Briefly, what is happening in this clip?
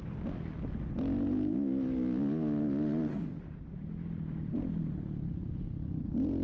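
Kawasaki KX450F dirt bike's single-cylinder four-stroke engine under riding load, its pitch repeatedly climbing and dropping as the throttle is opened and closed.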